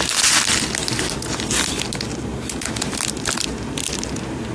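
Clear plastic packet of diamond painting drills crinkling as it is handled, with a louder, denser crinkle about half a second in and scattered sharp crackles throughout.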